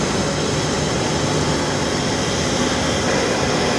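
Twin-engined jet airliner with rear-mounted engines passing overhead, its engines making a steady rushing noise that does not rise or fall.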